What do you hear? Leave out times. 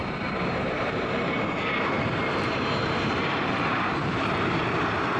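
Boeing 737-800's twin CFM56-7B jet engines at takeoff thrust during the takeoff roll and lift-off: a loud, steady engine noise with a thin high whine.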